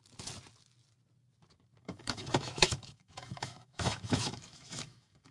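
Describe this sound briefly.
Cellophane shrink-wrap on a trading card box being torn and crumpled, in several bursts of crackling.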